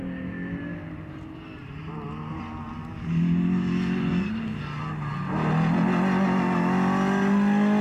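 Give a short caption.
Skoda Favorit's 1.3-litre four-cylinder petrol engine driven hard at racing revs, climbing and falling again and again as it accelerates through the gears and lifts for corners.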